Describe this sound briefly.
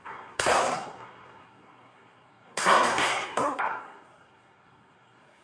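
Plastic cricket ball bouncing on a hard floor and struck by a plastic bat.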